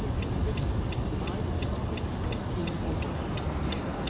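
Turn-signal indicator clicking steadily, about two to three clicks a second, over the low rumble of the car heard from inside the cabin.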